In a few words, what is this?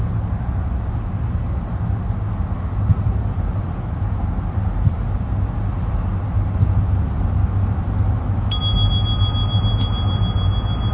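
bell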